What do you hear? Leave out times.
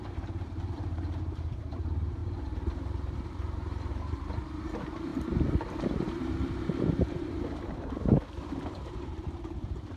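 An engine running at a steady speed, with a low, even hum throughout.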